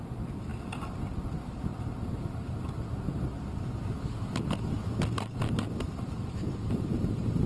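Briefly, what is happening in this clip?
Steady low rumble of a bicycle rolling over a city street, heard through a handlebar-mounted camera. Late on comes a quick cluster of sharp rattling clicks.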